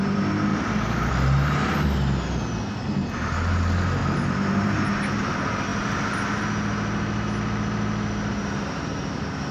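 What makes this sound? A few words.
bus engine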